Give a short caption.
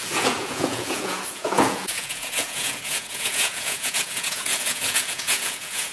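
Honeycomb kraft paper packing rustling and crinkling as glass storage jars are unwrapped, with clinks of glass on glass and on the tabletop.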